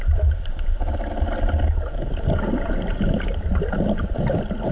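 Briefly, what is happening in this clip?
Underwater sound picked up by a camera held below the surface.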